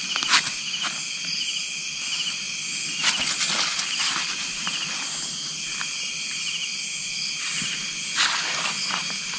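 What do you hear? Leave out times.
Night insects trilling steadily at several high pitches, one trill pulsing rapidly. A few brief rustles or crackles break in.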